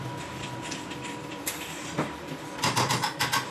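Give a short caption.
Stainless steel tube pieces and brackets for a scooter center stand being handled and fitted on a metal workbench.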